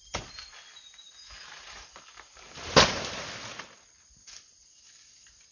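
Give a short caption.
Steady high-pitched insect chorus, broken by scattered sharp knocks and clicks and a few short spells of rustling or scraping.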